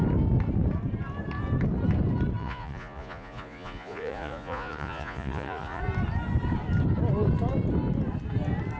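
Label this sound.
crowd chatter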